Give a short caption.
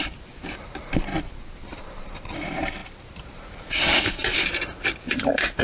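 Plastic DVD case and discs being handled.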